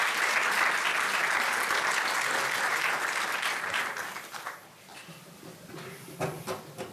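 Audience applauding, the clapping dying away about four seconds in, with a few last scattered claps near the end.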